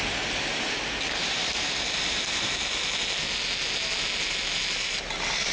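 Steady hissing noise, with brief breaks about a second in and near the end.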